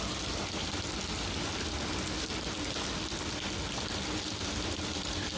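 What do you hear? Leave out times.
Rain falling on a wet cobblestone street.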